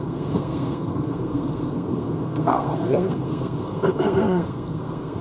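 Steady low road and tyre rumble inside the cabin of a Renault ZOE electric car driving on a wet road at about 72 km/h, with no engine sound above it. A few brief voice sounds come in the middle.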